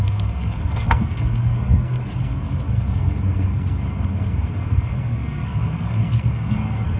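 Scattered light clicks and small metal rattles as a chainsaw carburetor is worked off its fuel lines with forceps and handled, over a steady low hum.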